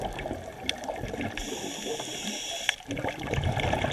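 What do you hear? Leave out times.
Scuba divers' regulator breathing heard underwater.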